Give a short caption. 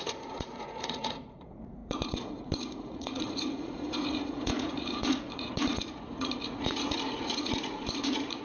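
Small balls rolling and clattering down a plastic marble run: a dense stream of clicks and rattles as they run along the chutes, drop through tubes and knock together in the catch trays.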